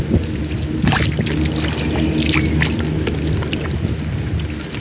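Hands digging and sifting through wet mud and shallow muddy water: faint squelches, drips and trickles over a low, steady rumble.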